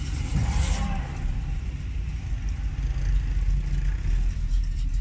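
Ural truck's engine running with a steady low rumble.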